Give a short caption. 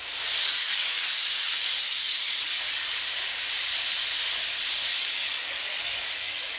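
Class 41 2-8-2 steam locomotive 41 1231-4 starting a passenger train. A long, loud hiss of steam blows out low at the front of the engine.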